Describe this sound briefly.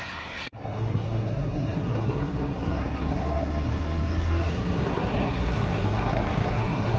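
Air ambulance helicopter running with its rotor turning.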